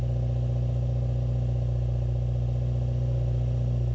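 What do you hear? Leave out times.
Subaru WRX turbocharged flat-four idling steadily on a cold start, heard at the quad tailpipes through a Remark muffler-delete exhaust.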